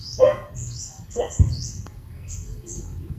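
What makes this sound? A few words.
bird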